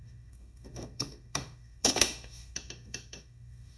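Plastic clicks and snaps as ink cartridges are pressed and clicked into the print-head carriage of an Epson XP-446 inkjet printer. The clicks come in short clusters, with the loudest snap about two seconds in.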